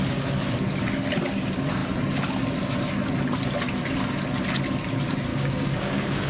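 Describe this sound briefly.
Steady kitchen noise: a constant mechanical hum under running or bubbling water, with scattered clinks and knocks.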